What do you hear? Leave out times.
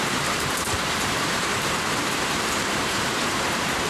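Steady rain falling: an even, continuous hiss, with an occasional faint tick of a single drop.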